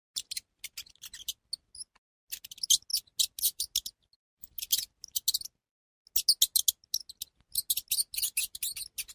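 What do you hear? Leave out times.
Mouse squeaking: short high-pitched squeaks, some single and some in quick flurries, with silent gaps between.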